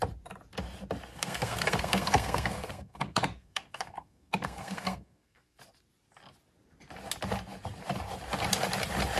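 Plastic 22-needle circular knitting machine being cranked round, its needles and carriage making a rapid run of clicks. The clicking breaks off about three seconds in, goes quiet for a few seconds, and starts again about seven seconds in.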